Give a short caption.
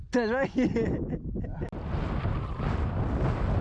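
Mountain bike ridden fast down a dirt trail, heard from a rider-mounted camera: a steady rush of wind and tyres on dirt.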